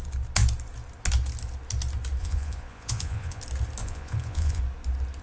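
Typing on a computer keyboard: irregular key clicks with a low thud under the keystrokes as a terminal command is entered.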